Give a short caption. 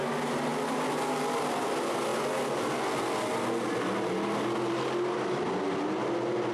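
Several dirt-track sportmod race cars' engines running together on the oval, their pitch rising and falling as they accelerate out of and lift into the turns.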